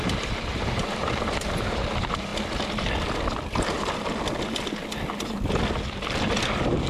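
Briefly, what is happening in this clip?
Wind buffeting the microphone while a mountain bike rolls over a rocky trail, with a continuous rumble of tyres on rock and frequent short knocks and rattles from the bike.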